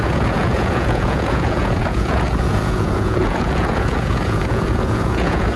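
Motorcycle running under throttle on the road, its engine mixed with a steady rush of wind on the microphone.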